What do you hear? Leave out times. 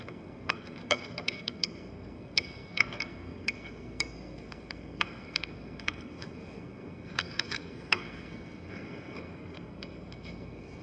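Irregular sharp metallic taps and clinks of a flat-head screwdriver pushing and tapping a part along a centrifugal pump's steel shaft into its cast housing.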